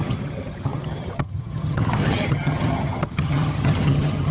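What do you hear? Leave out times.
Basketballs being dribbled and bounced on a hardwood gym floor: irregular sharp slaps, one after another, with indistinct voices under them.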